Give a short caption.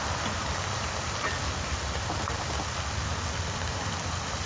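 Wood fire burning in a small camp stove that has just been fed fresh wood, crackling with a few sharp pops over a steady low rumble.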